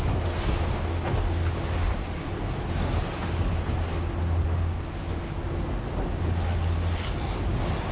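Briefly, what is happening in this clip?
World Cat 325CC catamaran's engines running with a steady low hum, with wind buffeting the microphone and sea water washing alongside.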